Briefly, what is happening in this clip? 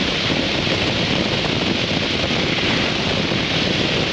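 Steady rush of wind over the microphone of a motorcycle riding at a constant speed. Underneath is the faint, even tone of the 2003 Harley-Davidson V-Rod's liquid-cooled V-twin engine.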